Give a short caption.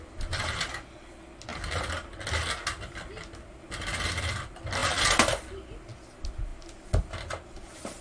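Metal 1:24-scale diecast model cars handled and set down on a wooden floor: scattered light clacks and knocks, irregularly spaced.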